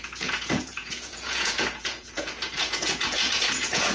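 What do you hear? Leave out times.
Dog eating from a slow feeder bowl: a fast, irregular run of clicks and clatter as the food is worked around the bowl, with a few short lulls.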